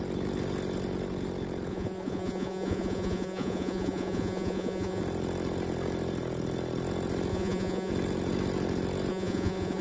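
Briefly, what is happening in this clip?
Two-stroke chainsaw engine idling steadily while its carburetor's low-speed idle mixture screw is being fine-tuned against a tachometer.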